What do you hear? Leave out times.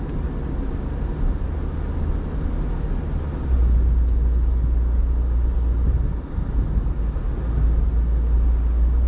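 Car driving, with a steady low rumble of road and engine noise.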